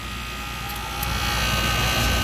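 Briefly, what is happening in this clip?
Trane package unit running under test.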